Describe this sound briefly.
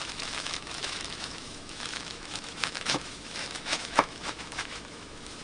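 Plastic wrap and gloved hands crinkling as a cotton-candy burrito is wrapped and pressed.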